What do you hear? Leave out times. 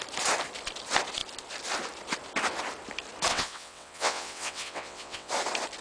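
Footsteps in snow, a person walking at an uneven pace.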